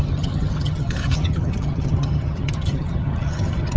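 A person biting into and chewing a sushi burrito with crunchy tempura inside: small scattered crunching clicks over a low steady rumble.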